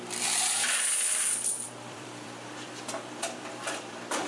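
Quarters jingling and clattering in a metal washer coin box: a rush of shaken coins about half a second in, then several separate clinks and knocks. A steady low machine hum runs underneath.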